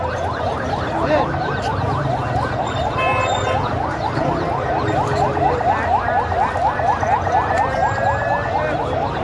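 Dense chorus of baby chicks peeping continuously: many quick, falling peeps overlapping, from crates packed with hundreds of chicks.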